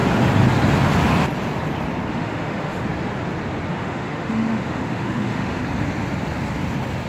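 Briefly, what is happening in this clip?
City street ambience of road traffic: a steady wash of passing-car noise.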